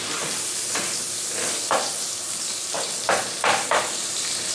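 Diced calabresa sausage sizzling as it fries in bacon fat in a nonstick pan. A spatula stirs and scrapes against the pan in sharp strokes, once about two seconds in and three in quick succession past three seconds.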